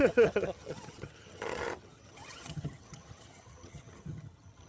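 A person laughing loudly in a quick run of short bursts for under a second at the start, followed by a few faint low knocks.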